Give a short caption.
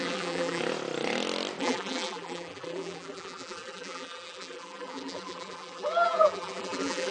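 Dirt bike engine revving hard under load.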